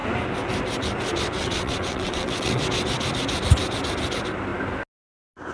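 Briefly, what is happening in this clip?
A fingertip rubbing colour into paper in rapid back-and-forth strokes, blending the coloured shading.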